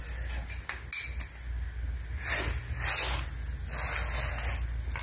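Light metal clinks and a scrape of new brake pads being handled and fitted into the front brake caliper of a 2005 Kawasaki Brute Force 750 ATV. There is a sharp click about a second in and a longer scrape around three seconds in.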